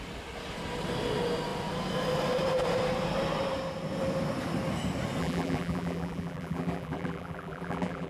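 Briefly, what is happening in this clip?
Tokyo Metro 10000 series electric train running past close by: the whine of its IGBT-VVVF inverter and induction motors rises in pitch as it accelerates, over the rumble of wheels on rail and a few clacks over rail joints.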